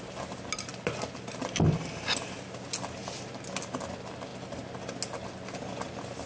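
Scattered light clicks and taps of a metal squeeze-handle scoop as dough is scooped from a glass bowl and released into the pan, with one louder thump a little over one and a half seconds in.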